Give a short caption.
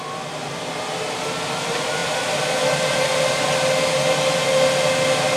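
Fan motor of a K40 CO2 laser cutter spinning up after power-on.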